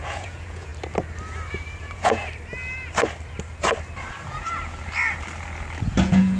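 A kitchen knife cutting through tomatoes onto a plastic cutting board: a few sharp, separate knocks about a second apart. Birds call in the background, and a brief low tone sounds near the end.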